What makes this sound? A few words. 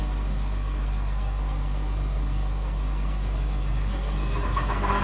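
wood lathe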